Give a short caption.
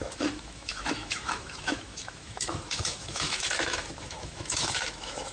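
Thin, flaky ice being crunched and chewed.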